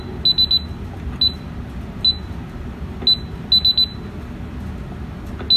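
DSC Maxsys alarm keypad beeping once for each key pressed: about a dozen short, high-pitched beeps, irregularly spaced, some in quick runs of three.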